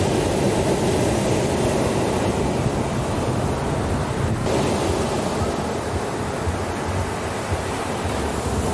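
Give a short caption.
Ocean surf breaking and washing up a sandy beach.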